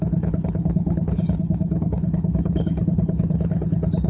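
AGE-30 diesel locomotive running steadily at standstill, its air compressor on: a loud, even drone with a fast regular pulse. A few faint, short high squeaks sound over it.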